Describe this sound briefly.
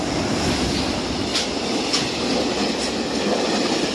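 A JR Freight container train hauled by an EH500 electric locomotive passes through a station without stopping.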